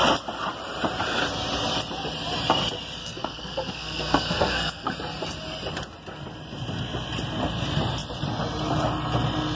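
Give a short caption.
1925 Baldwin 2-8-0 steam locomotive moving slowly past at close range.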